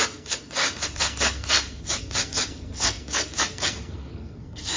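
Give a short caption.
Aerosol can of penetrating lubricant (rust and moisture remover) sprayed in hissing spurts.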